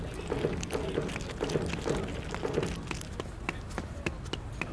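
A run of soft, dull thuds about twice a second. About three seconds in it gives way to sharp, evenly spaced clicks, about three to four a second.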